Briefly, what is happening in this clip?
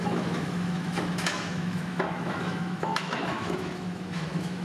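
Volvo EC480E high-reach demolition excavator's diesel engine running steadily while its demolition tool tears into a steel silo, with irregular metal bangs, cracks and crunches.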